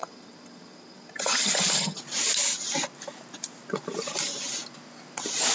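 Hands rubbing and sliding over a sealed cardboard case and shifting it on a desk: several short scraping rustles of cardboard with a few light knocks, the longest scrape near the end.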